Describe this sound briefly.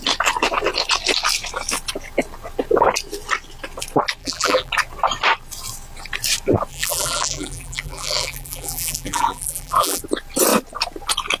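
A person chewing and biting into braised pig's head, tearing off and crunching the pig's ear cartilage, in a rapid, irregular run of sharp clicks and crackles.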